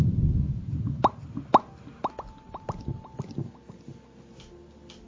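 Close-miked ASMR mouth pops: about five sharp, wet pops over two seconds, each with a short ringing note. Before them, a low rumble of hands rubbing over the microphone dies away.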